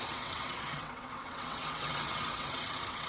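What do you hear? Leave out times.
Turning tool cutting into a spinning wooden disc on a wood lathe: a continuous scraping hiss as shavings come off, broken by about five brief pauses where the tool leaves the wood.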